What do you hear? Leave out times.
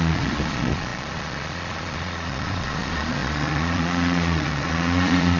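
Ford Ranger's 3.0-litre Duratorq TDCi turbo-diesel engine running and being revved repeatedly, its pitch rising and falling in several swells, heard from the cab.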